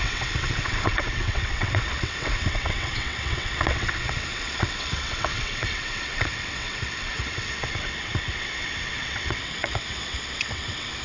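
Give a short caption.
Wind buffeting a head-mounted action camera's microphone in an uneven low rumble, with scattered sharp clicks and scrapes of hands, climbing shoes and gear against granite rock.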